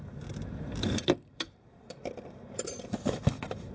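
Scattered sharp metallic clicks and knocks of tools and fork parts being handled under a scooter, mixed with rustling from the camera being moved. The clicks come in two clusters, the loudest knock near the end.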